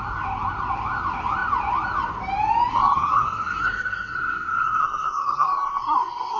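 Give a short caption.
Emergency vehicle siren, starting with a brief rapid yelp.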